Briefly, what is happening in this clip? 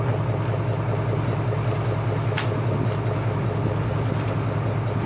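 Fishing boat's engine running steadily while underway, a constant low drone, with water and wind noise and a few light ticks.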